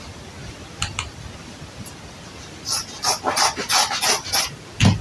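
Tailor's shears snipping through denim, about six quick cuts at roughly three a second, followed by a single heavy thump on the worktable. Two faint clicks come before the cutting and two more near the end.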